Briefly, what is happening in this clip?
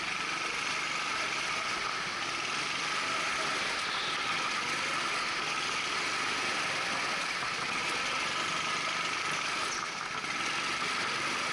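Twin Honda GX200 single-cylinder four-stroke engines of a rental go-kart running steadily at speed.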